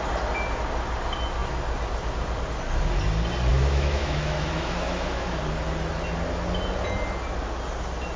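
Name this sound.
wind chime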